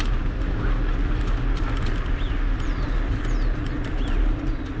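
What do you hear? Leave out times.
Steady low rumble of street traffic.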